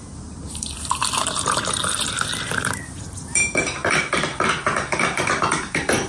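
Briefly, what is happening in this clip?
Kitchen work at a wooden table with a glass mixing bowl: a few sharp knocks as containers are set down, liquid poured into the bowl of flour.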